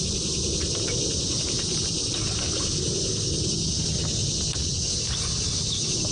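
Steady high-pitched drone of insects in the shoreline trees, over a low rumble, with one sharp click near the end.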